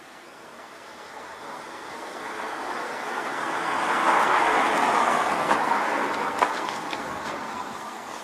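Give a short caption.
Road traffic.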